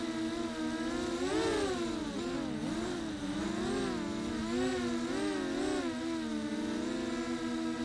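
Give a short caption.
FPV racing quadcopter's electric motors and propellers whining, heard from on board. The pitch rises and falls constantly with the throttle.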